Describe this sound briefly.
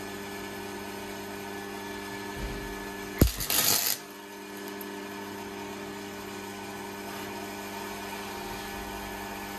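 MIG welder tack-welding a V-band exhaust flange.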